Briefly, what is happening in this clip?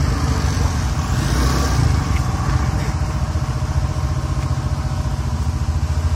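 A motor vehicle engine running steadily at idle, a low continuous rumble.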